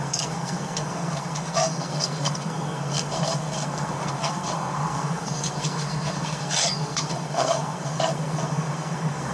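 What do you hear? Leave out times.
Metal spatula scraping and clicking against a cast iron Dutch oven as cookies are lifted out, heard as scattered light clicks and scrapes.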